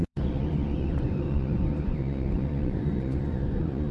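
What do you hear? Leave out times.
Steady roar of jet airliner cabin noise heard from a window seat over the wing: engine and airflow noise.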